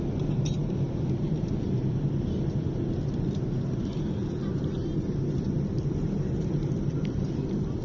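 Steady low rumble of a jet airliner's cabin noise in flight, with a few faint clicks over it.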